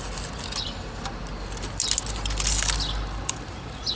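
Hand handling a small plastic sensor hanging on its wiring: light clicks and rubbing, with one sharp click about halfway through followed by a brief rustle.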